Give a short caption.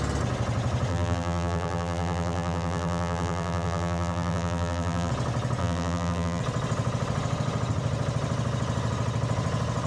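Outrigger fishing boat's engine running steadily under way.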